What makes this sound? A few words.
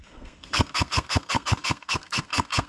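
airsoft gun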